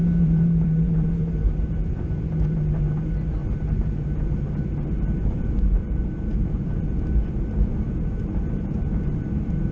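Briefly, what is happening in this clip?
Cabin noise of a Boeing 737-800 taxiing, heard from a window seat over the wing: its CFM56-7B engines at taxi power give a steady drone with a low hum and a faint high whine.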